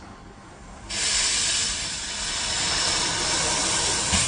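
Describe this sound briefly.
Steam locomotive sounds played with a model USA dock tank engine: a short, loud steam whistle.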